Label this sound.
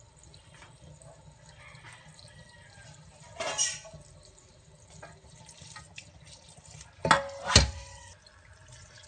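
sink water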